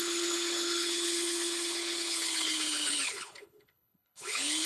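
Electric airless paint sprayer's pump motor running with a steady high hum, winding down in pitch and stopping about three seconds in, then starting up again with a rising pitch about a second later.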